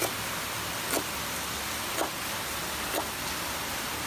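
Four short sharp knocks, about one a second, over a steady hiss.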